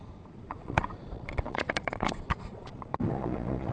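Irregular clicks, taps and light scrapes of fishing gear being handled in a small boat. About three seconds in the sound changes abruptly to a steady hiss of wind and water.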